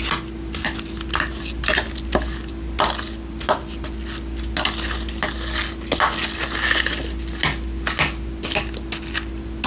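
A metal spoon stirring apple wedges in a bowl, clinking and knocking against the bowl in an irregular run of sharp clicks, about one or two a second, with soft scraping between them.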